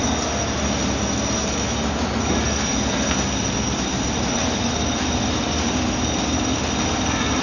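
Remote-controlled toy excavator working its arm and bucket in sand: a steady mechanical whirring of its small electric motors and gears.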